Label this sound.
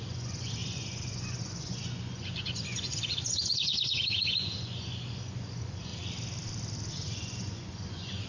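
bird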